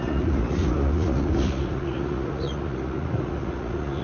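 Inside a battery-electric bus on the move: a steady low rumble from the ride, with a steady hum underneath and a heavier rumble about a second in.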